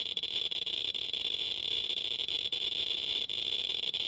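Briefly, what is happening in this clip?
Inspector EXP Geiger counter with a pancake probe, clicking on each detected count: a few scattered background clicks.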